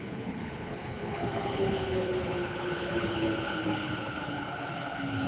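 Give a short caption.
Tokyo Metro 10000 series train pulling into the station: a steady running rumble with several motor whines that slowly fall in pitch as it slows.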